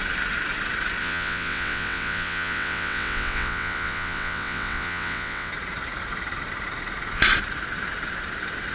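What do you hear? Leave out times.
Scania G490 concrete mixer truck running under radio remote control, with a steady mechanical whine that swells and eases slightly.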